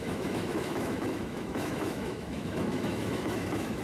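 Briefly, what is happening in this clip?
Electric commuter train rolling slowly past close by: a steady rumble of traction and running gear, with wheels clattering over rail joints and points.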